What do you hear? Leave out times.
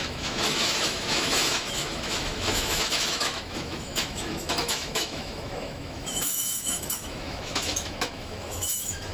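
Steel U hooks rattling and clanking against each other and the walls of a hexagonal tumbling barrel with a wet load, the metal clinking again as handfuls of hooks are pulled out.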